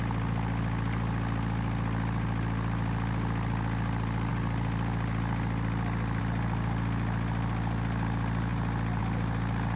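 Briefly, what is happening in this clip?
A heavy engine idling steadily: a constant low hum that neither rises nor falls.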